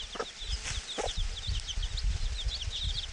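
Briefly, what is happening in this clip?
Week-old chicks peeping.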